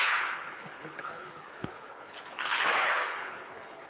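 A crowd of mourners striking their chests in unison (latm), two loud strokes about three seconds apart, each a broad slap that dies away over most of a second.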